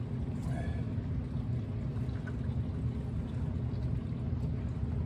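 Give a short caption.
Water swirling and sloshing gently in a plastic gold pan as concentrates are panned, over a steady low hum.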